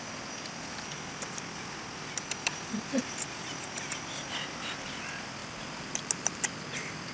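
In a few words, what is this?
insects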